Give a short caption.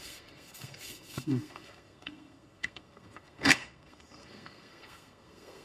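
Hard plastic knocks and clicks from handling a motorcycle helmet and fitting a GoPro camera to its chin mount.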